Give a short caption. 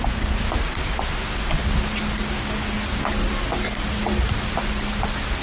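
Insects, crickets by the sound of it, trilling in a steady high, unbroken chorus, over footsteps going down outdoor steps as a scatter of irregular sharp clicks.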